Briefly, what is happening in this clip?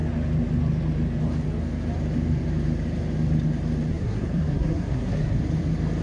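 A tour boat's motor running steadily as the boat moves across the lake, a low, even drone.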